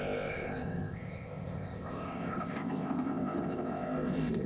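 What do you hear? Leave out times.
Camel groaning and moaning: long, low, rough calls one after another, with two short breaks.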